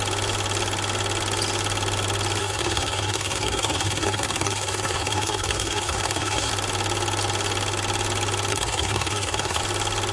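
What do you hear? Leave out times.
Super 8 film projector running: a steady mechanical whirr over a low hum.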